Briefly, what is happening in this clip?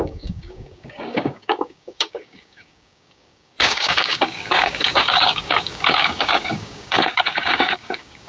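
Hard plastic knocks and thunks as yellow plastic RV leveling blocks and their case are handled.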